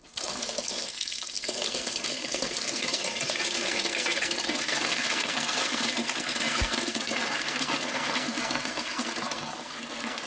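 Curds and whey poured from a stainless steel pot into a cheesecloth-lined colander in a stainless steel sink: a steady splashing pour that starts about half a second in and eases off near the end.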